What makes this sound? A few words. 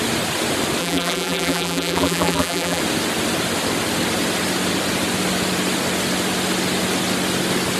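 bulldozer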